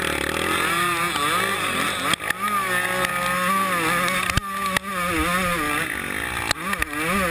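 125cc two-stroke motocross bike engine at race speed, its pitch rising and falling as the throttle opens and closes through the turn and down the straight. A few sharp clicks cut through the engine sound along the way.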